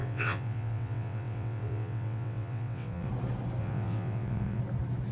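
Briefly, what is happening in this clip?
Steady low hum.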